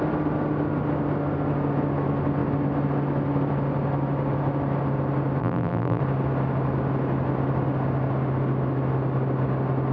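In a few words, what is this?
propeller airplane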